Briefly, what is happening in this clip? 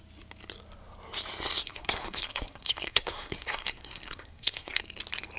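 Close-miked chewing of cheesy spaghetti bolognese: many small wet clicks and mouth sounds, with a metal fork twirling pasta against the plate. It comes in busier stretches several times.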